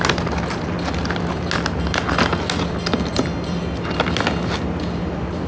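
A person eating a small crunchy snack close to the microphone: scattered sharp crunches and clicks at irregular intervals, over a low steady hum.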